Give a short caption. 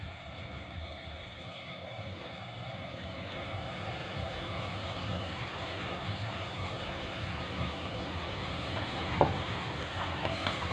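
Pot of braised chicken in sauce simmering on the cooktop with a steady hiss that slowly grows louder.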